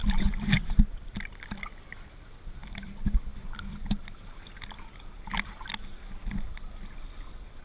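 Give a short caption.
Pool water lapping and sloshing against a waterproof camera held at the surface, with irregular small splashes and knocks.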